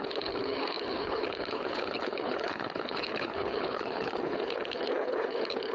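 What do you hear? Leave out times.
Mountain bike ridden over a rough dirt singletrack, heard through the action camera carried on the ride: tyres rolling on dirt, with constant rattling and knocking from the bike over bumps, plus wind noise.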